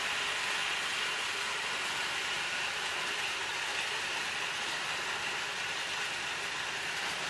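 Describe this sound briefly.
Palm nut cracking and sieving machinery running steadily: a motor-driven nut cracker and a rotating mesh sieve drum make a loud, constant mechanical din.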